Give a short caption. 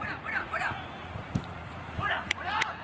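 Live sound from a soccer pitch: players shouting, with a few sharp knocks of a football being kicked.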